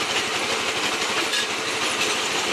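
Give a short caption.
Brick-crushing machine running steadily, belt-driven by its engine, rattling and crunching broken brick into chips.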